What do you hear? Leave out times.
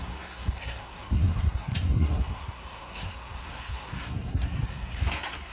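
Bricklayer's trowel scraping and tapping on wet mortar and brick, short clicks scattered throughout, over an irregular low rumble and a faint steady hum.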